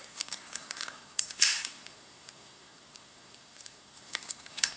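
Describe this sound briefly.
Scattered light clicks and taps of plastic parts as the white plastic housing of a Honeywell HR92 radiator valve head is gripped and worked apart by hand.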